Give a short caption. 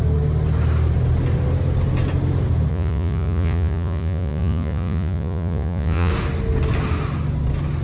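Cummins ISL 8.9-litre six-cylinder diesel engine of a 2010 New Flyer D40LF city bus running under way, heard from inside the bus, its pitch rising and falling gently.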